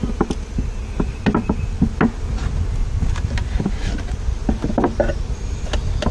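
Honeybees buzzing around an open hive, broken by scattered light knocks and clicks of wooden hive equipment being handled, a few of them sharper, about one and a half and five seconds in.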